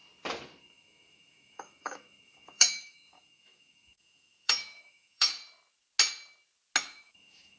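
Steel parts of a Ford Model T transmission clinking together as they are fitted by hand. A few light knocks come first, the loudest clink about three seconds in, then four sharp metallic clinks roughly three-quarters of a second apart, each ringing briefly.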